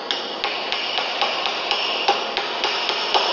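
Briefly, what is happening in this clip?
Hammer tapping a chisel into a steel split ring on a concrete pump's piston adapter clamped in a bench vise.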